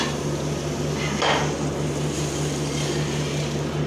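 A single sharp clank of cookware about one and a half seconds in, as a frying pan of potatoes is handled for plating, over a steady low hum.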